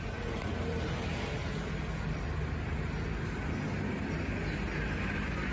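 Steady background noise with a low rumble, even throughout, with no distinct events.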